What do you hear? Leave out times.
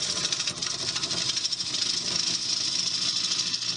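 Wood lathe spinning a wet cherry bowl blank while a gouge cuts into its face.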